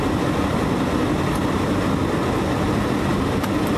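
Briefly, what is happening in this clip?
Steady engine and airflow noise inside the passenger cabin of an Airbus A320-200 descending on approach to land, even and unchanging throughout.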